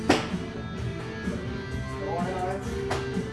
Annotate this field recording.
panoptikum, gerlingplatz 4, 45127 essen